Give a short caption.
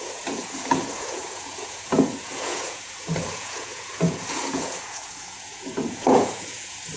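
Wooden spoon stirring chunks of eggplant and potato in a stainless steel pot, with irregular scrapes and knocks against the pot over a faint steady hiss.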